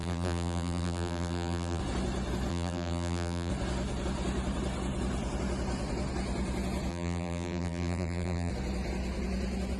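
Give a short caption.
Diesel engine of a Caterpillar D6 9U crawler dozer running steadily at idle.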